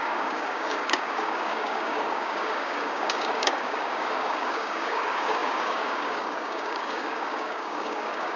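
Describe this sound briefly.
Steady rush of wind and road noise from a camera riding a road bike at speed, with motor traffic passing on the highway alongside. A few sharp clicks break through now and then.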